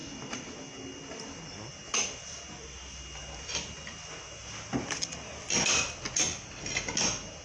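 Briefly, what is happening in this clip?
A few scattered knocks and clicks as a phone circuit board and tools are handled and set down on the bench.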